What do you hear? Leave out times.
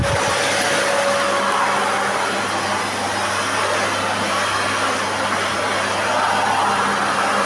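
Bosch Serie 4 canister vacuum cleaner running: a steady motor whine over a rush of air.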